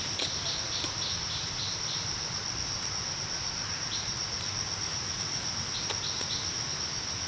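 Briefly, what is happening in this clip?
Steady high-pitched insect chirring, with a rapid pulsed trill from another insect coming in a few times. Under it is the soft crackle and rustle of a small kindling fire being started.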